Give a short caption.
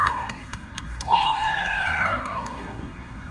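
A small dog whining and squealing in short, repeated high-pitched cries that rise and fall in pitch, coming in clusters with short pauses: the excited whining of a dog held waiting to run. A steady low hum runs underneath.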